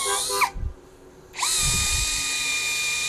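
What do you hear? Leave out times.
Brushless 13 mm cordless drill running under load as a long wood auger bit bores deep into hardwood, its motor whine wavering lower at times.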